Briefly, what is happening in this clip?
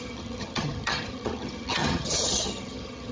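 Metal clicks and clanks of a locking C-clamp being handled against a car's sheet-metal roof structure.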